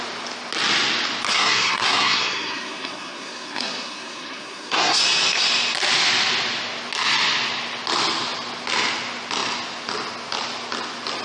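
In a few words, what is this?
basketball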